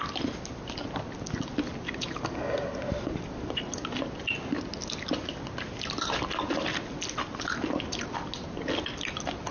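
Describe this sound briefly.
Close-up eating sounds of a person chewing and slurping instant noodles in spicy Korean stew, with wet smacking clicks throughout.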